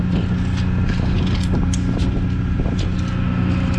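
A motor engine running steadily with a constant low hum, with a few light clicks and knocks over it.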